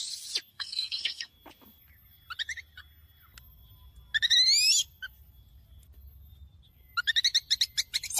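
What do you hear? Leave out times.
Baby monkey calling its mother and troop.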